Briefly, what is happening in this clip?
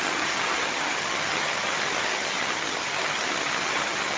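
Heavy rain pouring steadily on leafy trees, a dense, even hiss without let-up.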